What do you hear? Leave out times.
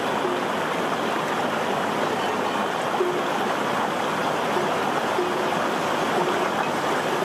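A shallow rocky stream rushing over stones, a steady, even rush of water.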